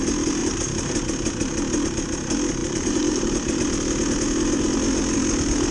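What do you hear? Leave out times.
Dirt bike engine heard from on board the bike, running steadily at trail speed with small throttle changes.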